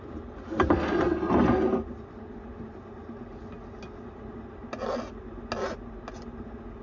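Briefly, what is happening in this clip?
Kitchen handling sounds.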